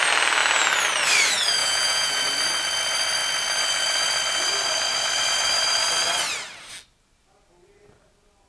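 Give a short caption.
Makita 4327M 450-watt jigsaw running unloaded in the hand.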